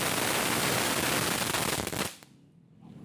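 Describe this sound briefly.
A chili firecracker goes off as a fast run of sharp cracks.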